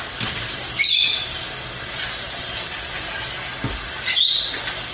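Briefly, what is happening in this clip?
Water running steadily from a tap, with a couple of knocks and several brief high-pitched squeaks scattered through.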